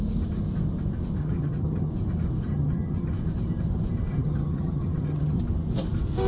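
Steady low rumble of a car's engine and tyres, heard from inside the cabin through a dashcam microphone. Near the end a car horn sounds briefly.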